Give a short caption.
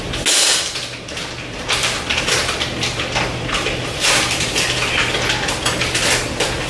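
Scattered knocks and clinks of dishes and a bowl being handled at a kitchen sink.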